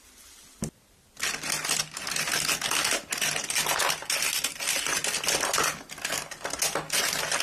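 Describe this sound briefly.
Small plastic dolls and their plastic dresses clattering and clicking against each other and the wooden box as hands rummage through them.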